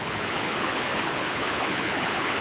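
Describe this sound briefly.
Mountain stream rushing over a bedrock slab.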